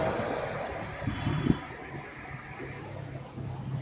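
Steady hiss of background noise, fading slowly, with a few soft knocks about one and a half seconds in and a faint low hum starting after the middle.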